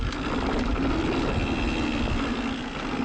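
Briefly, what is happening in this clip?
Mountain bike rolling fast down a dirt singletrack: tyre rumble on the dirt and steady wind rush over the mic.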